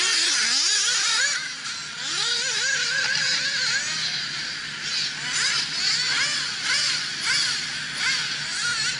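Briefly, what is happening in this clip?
Several nitro RC buggy engines running at high revs together, their high-pitched whine rising and falling in pitch as the cars accelerate and brake around the track.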